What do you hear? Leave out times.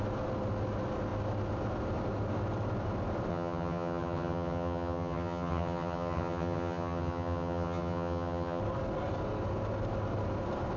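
A 2005 New Flyer D60LF articulated diesel bus with a Caterpillar engine, running steadily under way with road noise. The engine and drivetrain note holds level, neither rising nor falling.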